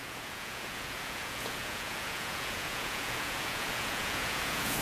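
Steady background hiss with no voice, growing gradually louder, with a slight step up near the end.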